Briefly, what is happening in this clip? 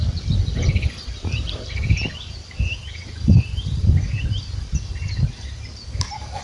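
Wind buffeting the microphone in low, uneven rumbles.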